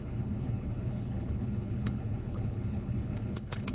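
Steady low rumble of a car idling, heard from inside the cabin, with a few light clicks near the end.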